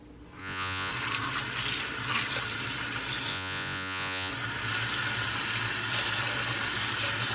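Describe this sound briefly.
Kitchen faucet running, its stream falling onto fruit in a bowl held in a stainless steel sink.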